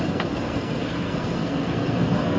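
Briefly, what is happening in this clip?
Steady engine hum and road noise heard inside a moving bus.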